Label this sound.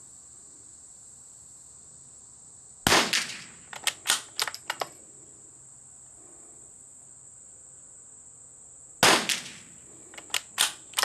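rifle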